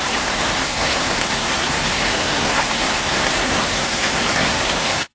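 Finely chopped seasoning frying in hot oil in a wok: a steady sizzle with fine crackles, broken by a brief dropout near the end.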